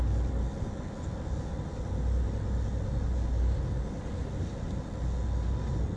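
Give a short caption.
Steady low rumble of a sportfishing boat's engine mixed with wind on the microphone.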